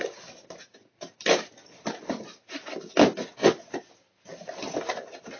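Cardboard shipping box being torn open and handled: a series of sharp, irregular rips and crackles of packing tape and cardboard, the loudest a little over two and a half seconds in, then a flurry of smaller rustling as hands dig into the box.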